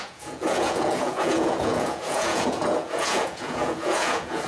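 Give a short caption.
A No. 6 bench plane taking rapid, repeated strokes diagonally across a thick rough-sawn slab, the iron shaving and scraping the wood as the cupped centre and high corner are flattened.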